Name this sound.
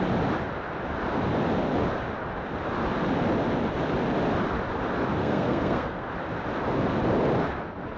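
wind noise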